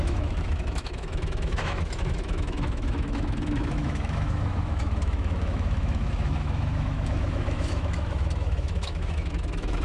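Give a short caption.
UTB 445 tractor's four-cylinder diesel engine running under way, heard from inside the cab.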